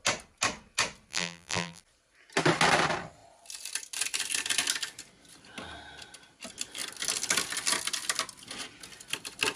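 Quick, even metal taps, about four a second, as a screwdriver is worked down beside a copper field coil; they stop about one and a half seconds in. A short loud scraping crunch follows, then irregular scraping and crackling as the blade prys at the varnish-glued coil inside the generator's stator frame.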